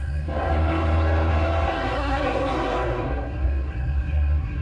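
Freight locomotive air horn sounding one long blast of about three seconds, several tones at once forming a chord, over a low steady rumble.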